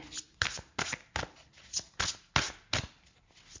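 A tarot deck being shuffled by hand: a quick, uneven run of short papery card slaps, about three a second.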